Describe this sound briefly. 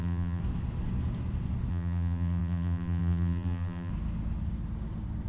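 Diesel engine and drivetrain of an Ikarus 127V city bus heard from inside the passenger cabin while driving.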